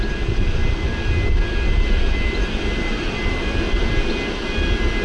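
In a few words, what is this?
steam train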